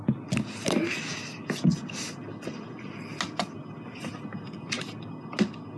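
Irregular light taps and clicks, about seven of them, bunched in the first two seconds and then spaced out, over faint room tone.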